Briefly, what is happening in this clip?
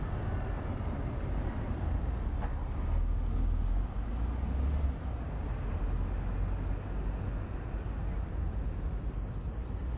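Steady city street traffic.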